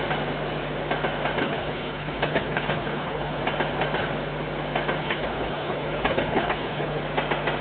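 Freight train wagons rolling past, their wheels clicking over rail joints in small clusters about once a second, over a steady hum and hiss from a security camera's microphone.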